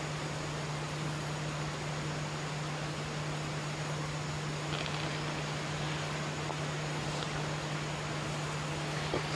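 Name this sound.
aircraft and birds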